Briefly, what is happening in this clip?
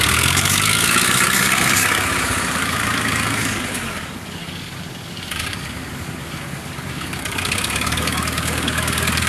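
Engine of a tracked rice-hauling cart, loaded with bags of paddy, running as it works across soft, sinking field ground laid with straw.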